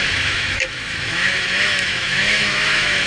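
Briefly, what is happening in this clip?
2006 Polaris RMK 600HO snowmobile's two-stroke twin engine running on a trail ride, its pitch rising and falling as the throttle is worked, with a steady hiss from the track. A few sharp knocks break in.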